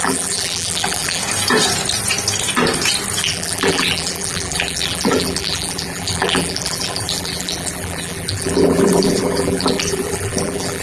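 Mughlai paratha deep-frying in hot oil in a pan: a steady sizzle, with sharp knocks of a spatula against the pan every second or so as oil is spooned over it.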